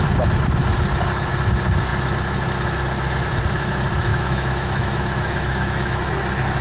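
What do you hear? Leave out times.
Small excavator's diesel engine running steadily at a distance.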